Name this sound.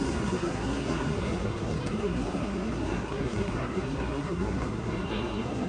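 rumble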